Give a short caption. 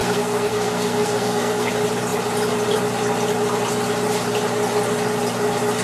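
Aquarium filter running: a steady hum under a constant trickle and bubbling of water, with faint ticks.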